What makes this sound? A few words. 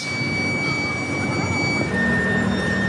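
factory machinery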